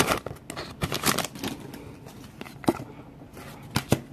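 Foil booster-pack wrapper crinkling as it is handled, dense at first and then dying down, followed by a few light clicks from trading cards being handled.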